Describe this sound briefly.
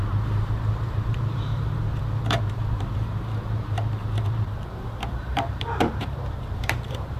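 A steady low motor hum, with a few light clicks and scratches from a utility knife slitting a carpeted trunk liner.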